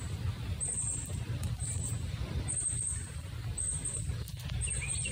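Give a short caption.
Steady low rumble of outdoor background noise.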